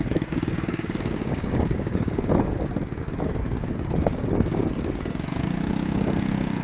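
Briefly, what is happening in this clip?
Motor scooter's small engine revving up and easing off again and again as it rides slow, tight figures. A low rumble with scattered knocks runs under it throughout.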